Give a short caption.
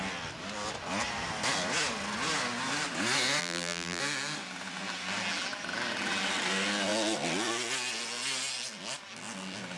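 Motocross motorcycles racing past, their engines revving hard, the pitch rising and falling again and again as they accelerate and shift, with more than one engine heard at once.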